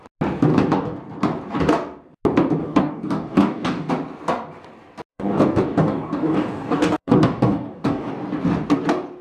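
Skateboard on a concrete floor: wheels rolling, with repeated clacks of the wooden deck popping and landing and the trucks grinding along the metal edge of a skate box. It comes in several short takes, each cut off abruptly by a brief silence.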